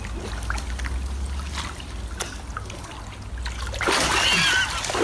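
Water lapping and trickling in a small inflatable pool while a man is held under, then louder splashing with a short voice-like gasp as he surfaces, about four seconds in.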